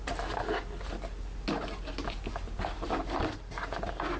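Cardboard and paper rustling and scraping, with scattered light knocks, as a shipping box and its paper inserts are handled.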